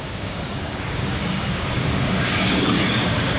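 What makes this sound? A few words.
jet engine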